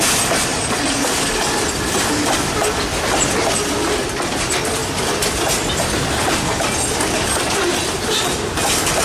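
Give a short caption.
Freight cars rolling steadily past at close range, wheels clicking over rail joints, as they are shoved by an EMD GP38-2 diesel locomotive.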